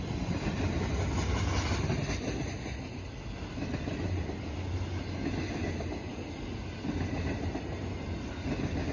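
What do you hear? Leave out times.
Loaded freight cars of an intermodal train rolling past at speed: a steady, loud rumble of steel wheels on rail with clickety-clack from the wheels passing over the rail joints and crossing.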